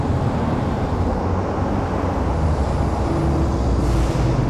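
Royal Enfield single-cylinder motorcycle running inside a road tunnel, with a steady rumble of engine and traffic noise. A brief hiss comes about four seconds in.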